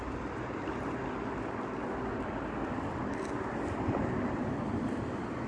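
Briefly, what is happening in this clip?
Street traffic: a car running along the road nearby.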